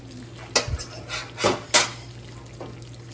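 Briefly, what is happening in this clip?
A metal fork clinking and knocking against dishes, about five sharp clinks.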